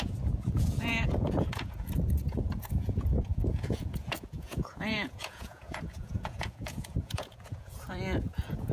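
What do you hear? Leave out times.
Metal spring clamps on a 2010 Lexus IS250's engine air-filter housing being snapped shut onto the lid: a string of sharp clicks over rumbling handling noise.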